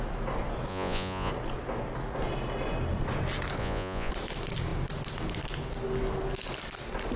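Soft chewing of cake, then a plastic snack wrapper crinkling and crackling in the hands as it is opened, with many sharp crackles from about halfway through.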